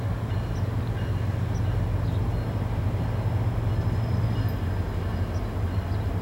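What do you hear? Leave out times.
Distant GE Evolution-series (GEVO) diesel locomotive leading an approaching freight train, its engine giving a steady low drone that grows slightly louder as the train nears.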